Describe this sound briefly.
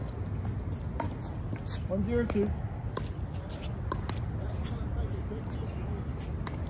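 Sharp pops of pickleball paddles striking the hard plastic ball, coming in irregular runs of a few hits with gaps between.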